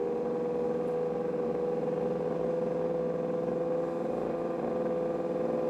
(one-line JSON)
{"title": "Silverstone Circuit, Towcester, UK - day of champions 2013 ... pit lane walkabout ...", "date": "2013-08-29 12:55:00", "description": "day of champions ... silverstone ... pit lane walkabout ... rode lavaliers clipped to hat to ls 11 ...", "latitude": "52.08", "longitude": "-1.02", "altitude": "156", "timezone": "Europe/London"}